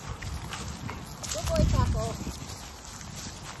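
Dogs playing rough on dry leaves, with scuffling and rustling of paws, and a short voice-like sound about halfway through.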